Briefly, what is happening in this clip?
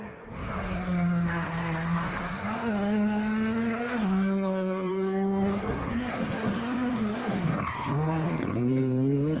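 Rally car engines at full throttle, the note climbing and dropping again and again through gear changes and lifts.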